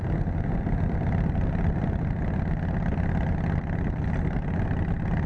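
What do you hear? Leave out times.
Harley-Davidson motorcycle's V-twin engine running steadily while riding at road speed, with wind and road noise.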